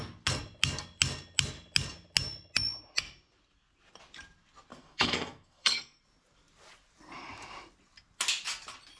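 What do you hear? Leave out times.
Hand hammer striking metal.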